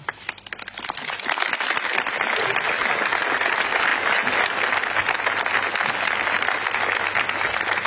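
Crowd applauding after a speech. A few scattered claps come first and swell within about two seconds into steady, full applause.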